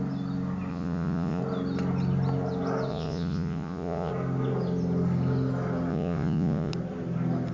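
A steady low engine or motor drone whose pitch shifts slightly now and then, with small birds chirping over it and a single brief click near the end.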